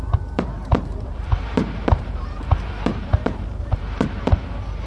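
Aerial fireworks: a rapid, uneven string of sharp bangs, two or three a second, as shells launch and burst over a steady low background rumble.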